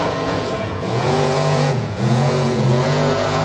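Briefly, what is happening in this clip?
Mega truck engine revving hard as the truck drives the dirt track.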